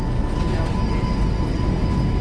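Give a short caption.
Cabin noise of an Airbus A319 on approach: a steady low rumble of airflow and engines heard from a window seat over the wing.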